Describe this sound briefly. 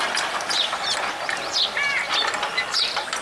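Small birds chirping: repeated short, high calls that drop in pitch.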